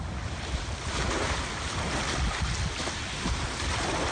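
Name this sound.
waves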